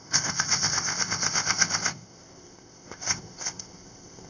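Camera shutter firing in a rapid continuous burst, some seventeen evenly spaced clicks at about ten a second that stop abruptly after about two seconds. This is a high-speed sequential shoot of the moon, taking many frames for stacking. A couple of faint single clicks follow.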